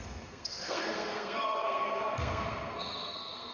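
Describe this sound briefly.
A basketball bouncing on a hardwood gym floor in irregular thuds, with indistinct voices echoing in the large indoor hall.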